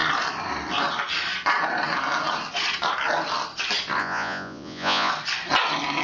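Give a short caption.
St. Bernard puppy play-growling almost without pause, with short barks mixed in, as it wrestles in mock toughness rather than real aggression.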